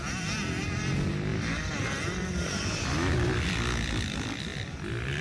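Several motocross dirt bikes revving up and down in pitch as they ride round the track, over heavy wind buffeting on the microphone.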